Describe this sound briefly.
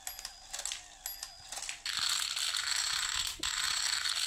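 Coloured plastic dominoes toppling one after another in a long chain.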